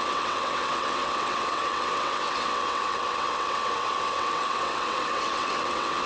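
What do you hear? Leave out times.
Electric motor and propeller of an FPV model plane running steadily at low power, drawing about 2.5 A: a constant high whine that wavers slightly in pitch, over a steady hiss.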